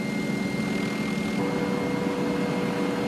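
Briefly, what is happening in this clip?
MD 530F Cayuse Warrior helicopter's turboshaft engine and rotor running steadily in flight, heard from inside the cockpit as a steady hum with a high whine.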